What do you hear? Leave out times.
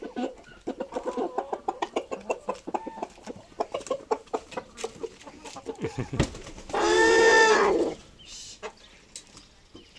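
Chickens clucking continuously in short, quick calls.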